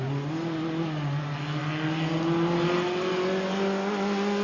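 Small hatchback rally car's engine pulling under hard acceleration, the revs climbing steadily through one gear.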